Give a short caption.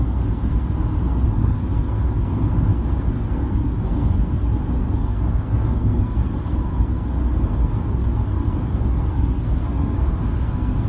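Car cruising at motorway speed heard from inside the cabin: a steady low rumble of tyre and engine noise, with a faint thin steady hum above it.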